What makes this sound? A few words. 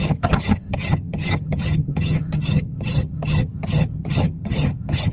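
hoof rasp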